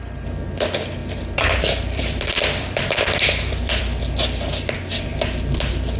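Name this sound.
plastic packaging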